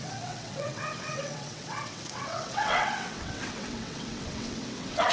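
Chickens clucking in a run of short calls, with one louder call about three seconds in. A short, sharp, louder sound comes just before the end.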